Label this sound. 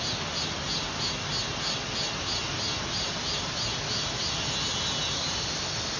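insect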